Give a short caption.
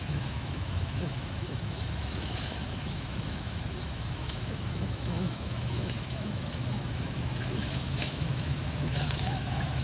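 Rural outdoor ambience: a steady high insect drone.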